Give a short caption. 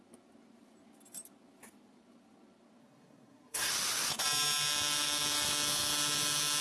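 TIG welding arc on an aluminium intake pipe, welding on a sensor fitting.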